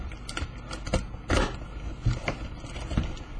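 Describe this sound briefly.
Cardboard shipping box being opened by hand: a utility knife cutting packing tape and cardboard flaps being pulled and torn, with irregular rustling and scattered sharp clicks and knocks.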